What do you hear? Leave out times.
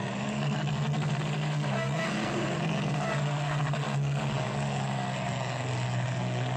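Engines of several demolition derby mini pickup trucks running and revving together, a loud steady drone whose pitch wavers up and down.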